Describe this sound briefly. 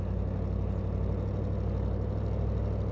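Semi-truck engines running steadily at highway cruising speed, with tyre and wind noise.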